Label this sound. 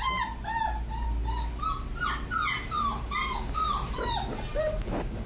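puppies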